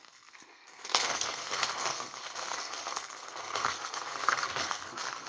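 Small plastic zip bag of Lego bricks crinkling as it is handled and opened, with the plastic parts shifting inside; the crackling gets much louder about a second in.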